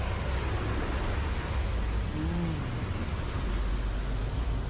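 Heavy rain pattering on an umbrella held just over the microphone, an even hiss with a steady low rumble. A brief low voice-like hum about two and a half seconds in.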